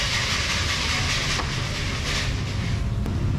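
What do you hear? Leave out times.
Raw chicken pieces being tossed and rubbed in flour in a plastic bucket by a gloved hand.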